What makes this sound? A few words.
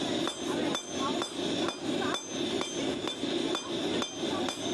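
forging hammer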